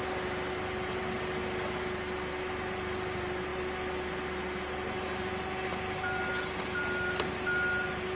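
Propane forklift engine running with a steady hum. About six and a half seconds in, its reversing alarm starts, a high beep about twice a second.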